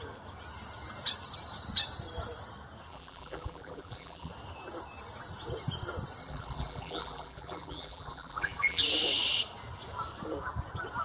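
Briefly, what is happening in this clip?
Mallard ducklings peeping.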